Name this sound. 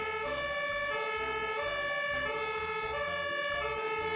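siren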